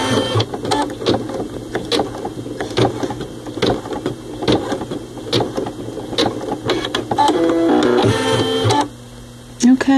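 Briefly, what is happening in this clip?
Baby Lock Ellure Plus embroidery machine stitching out a design, its needle punching through the fabric in a fast, steady clatter that grows louder in several short spells.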